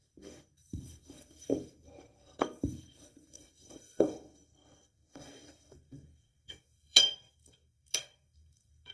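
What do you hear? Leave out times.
Wooden rolling pin rolling out rounds of dough on a wooden board.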